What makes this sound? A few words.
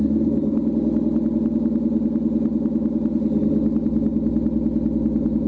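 car engine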